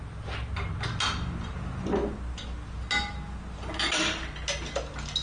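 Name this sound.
metal tools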